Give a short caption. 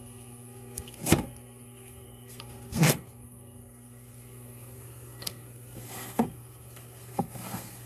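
About seven separate knocks and clunks of electric radiator fans and a radiator being handled on a table, over a steady low hum.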